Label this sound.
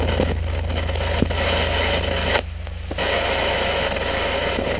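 static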